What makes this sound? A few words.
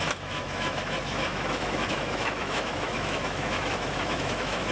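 tractor engine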